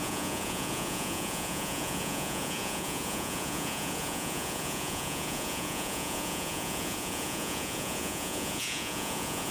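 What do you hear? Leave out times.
Zichai marine diesel engine running steadily just after being air-started, a constant heavy mechanical drone.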